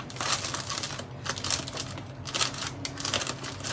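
Thin clear plastic bag crinkling in the hands with irregular crackles as it is closed up, likely around bread to keep it from drying out.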